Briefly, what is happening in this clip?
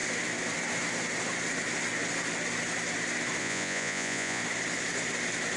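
Steady rush of running water with the low hum of pumps from a room of goldfish tank filtration, unbroken throughout.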